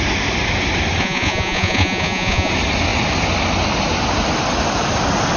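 Steady rush of running water from the Blaenhafren Falls waterfall and mountain stream on the upper River Severn.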